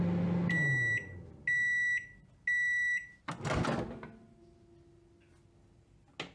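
Microwave oven stopping at the end of its timer: its low running hum winds down, then three high end-of-cycle beeps sound a second apart. A sharp clunk follows, the loudest sound, as the door pops open, and two short clicks come near the end.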